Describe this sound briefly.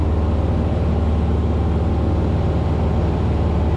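Cessna 150's four-cylinder Continental O-200 engine and propeller running steadily in flight, a constant low drone heard inside the small cockpit.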